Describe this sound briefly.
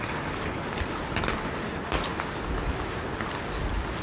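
Light rain falling as a faint, steady hiss, with a few large drops striking an umbrella as sharp ticks.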